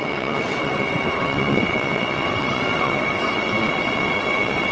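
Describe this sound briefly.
Queensland Rail suburban electric multiple unit arriving slowly along the platform.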